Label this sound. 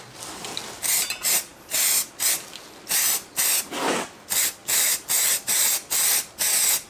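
spray can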